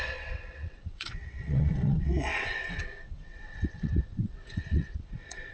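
A man sighing and breathing out as he works, with cloth rubbing against the microphone, a sharp click about half a second in, and a few soft bumps in the second half.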